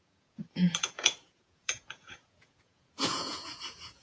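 Close-up eating sounds: a few soft mouth clicks and smacks in the first two seconds, then a breathy rush lasting about a second, ending in a sharp click near the end.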